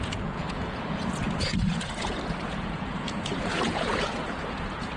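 Canoe being paddled through calm river water, with steady splashing and swishing from the paddle strokes. A single thump about one and a half seconds in stands out, and a few light clicks and drips follow.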